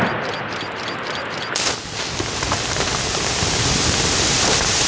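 Volcanic eruption: a steady rushing noise, with one sharp crack about two seconds in and fainter ticks after it.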